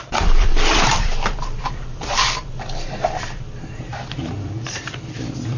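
Cardboard packaging being handled: a loud scrape of the inner box sliding out of its printed sleeve about half a second in, another loud rustle about two and a half seconds in, then quieter handling of the box and paper leaflets.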